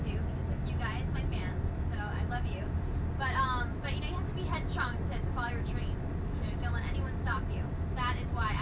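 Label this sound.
voice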